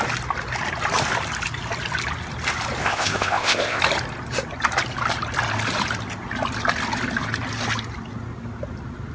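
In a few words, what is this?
water splashing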